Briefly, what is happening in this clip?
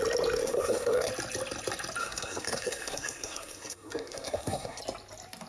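Water poured in a steady stream into a glass jug onto tomato paste, splashing and bubbling as the jug fills.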